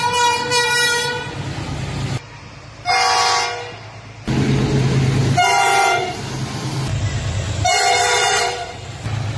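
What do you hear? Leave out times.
2800 class diesel locomotive sounding its multi-note country horn in a series of loud blasts, some long and several short, over the low rumble of its diesel engine as it approaches and passes.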